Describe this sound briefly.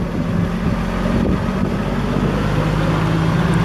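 Six-cylinder turbo diesel engine of a 1989 International F2674 truck running steadily, with wind buffeting the microphone.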